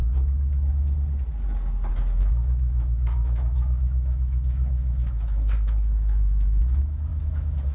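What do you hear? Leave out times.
Engine of a Badger 6x6 off-road truck running under load on a rough trail, a heavy low rumble whose note drops and rises a few times, with frequent knocks and rattles from the body.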